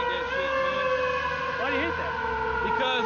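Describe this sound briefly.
Emergency vehicle siren wailing.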